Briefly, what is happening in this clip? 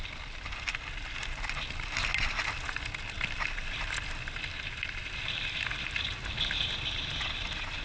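Mountain bike rolling fast downhill on a gravel track: tyres crunching over loose gravel under a steady rumble of wind and road noise, with the bike's frame and parts rattling in many short clicks and knocks over bumps.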